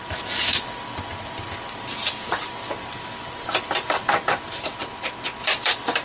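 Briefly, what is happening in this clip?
Paper and cardstock being handled on a craft mat.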